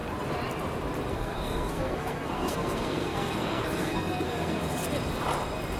North City, Dublin, Ireland - Saint Patrick's before parade
Sound walks around Dublin before and after the world wide known Saint Patrick's parade.
This first recording was taken two hour before Saint Patrick's parade the parade on the single day in which an unmotorized Dublin reveals a whole different soundscape experience
17 March